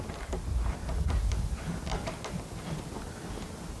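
Scattered faint clicks and creaks as a brass spigot with Teflon-taped threads is screwed by hand into the fitting of a plastic rain barrel, over a low rumble that fades during the first couple of seconds.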